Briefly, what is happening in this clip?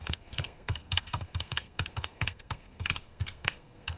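Typing on a computer keyboard: a quick, uneven run of key clicks.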